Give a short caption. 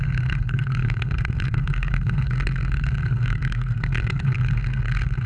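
Steady rumble of wind and road noise on a camera mounted on a racing bicycle riding in a pack, with no break or change.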